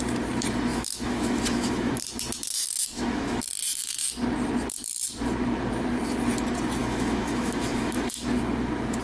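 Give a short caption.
Plastic parts of a 52Toys BeastBox BB-38 Gunpowder transforming figure clicking, rattling and scraping as sections are folded and tabbed together.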